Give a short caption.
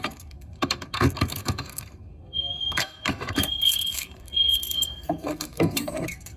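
A ring of metal keys jangling and clicking as it is handled.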